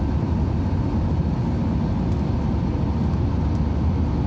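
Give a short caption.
Steady cabin noise of a jet airliner after take-off, heard from a window seat: the low drone of its wing-mounted turbofan engines and the rush of air over the fuselage, with a few faint steady whining tones above the rumble.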